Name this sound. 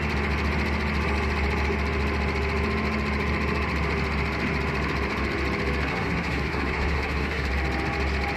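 excavator engine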